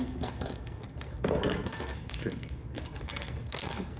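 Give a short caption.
A bag of red chili pistachio brittle being opened and handled.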